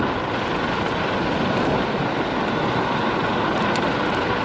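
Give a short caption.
Solar FF Lite dual-motor electric scooter riding at speed: a steady motor whine over wind rush and road noise.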